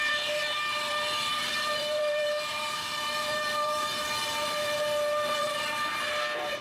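Biesse EKO vertical CNC machine's router spindle running with a steady high-pitched whine and a rushing noise as it machines a 9 mm plywood panel. The sound drops off suddenly near the end.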